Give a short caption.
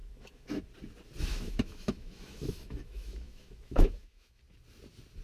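Irregular clicks, knocks and rustling inside a car cabin.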